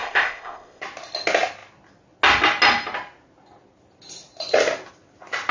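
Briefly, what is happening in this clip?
Small hexagonal glass jars clinking and knocking against a tabletop and each other as they are picked up and set down. The sharp clinks ring briefly and come in irregular clusters.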